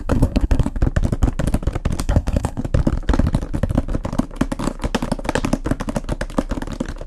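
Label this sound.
tapping on box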